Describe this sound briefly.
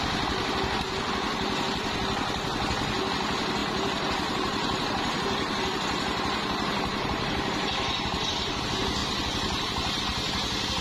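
A stationary single-cylinder diesel engine runs steadily, belt-driving an 85 cm circular saw blade as it rips sengon boards. A high blade whine and the rasp of the cut sit over the engine's drone.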